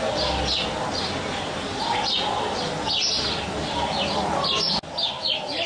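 Small birds chirping: many short, bright calls repeating every half second or so over a steady low background murmur.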